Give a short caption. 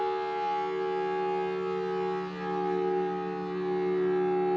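Federal Signal Thunderbolt 1003 rotating civil-defense siren sounding a steady alert tone made of several held tones together, rising and falling in loudness as the horn turns.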